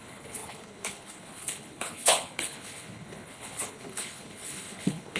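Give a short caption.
A tarot deck being shuffled by hand: a series of irregular sharp snaps and slaps of card stock.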